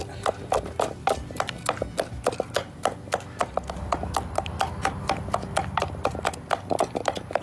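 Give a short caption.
Wooden pestle pounding greens in a wooden mortar.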